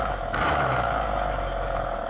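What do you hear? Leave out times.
Small engine on a motorized bicycle starting abruptly and running at idle with several short surges.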